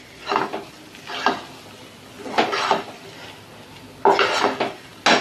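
A spatula scrapes and presses a thick jackfruit and rice-flour dough around a nonstick pot in about five strokes, a second or so apart. The dough is being stirred stiff like ragi mudde until it comes together into one mass.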